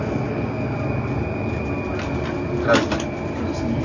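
Moscow metro train heard from inside the driver's cab as it rolls slowly along a station platform before stopping: a steady low rumble with a thin, steady high whine, a faint click about two seconds in and a louder short knock about three seconds in.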